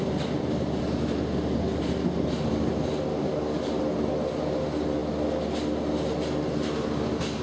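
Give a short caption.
Double-monocable gondola cabin rolling through its station.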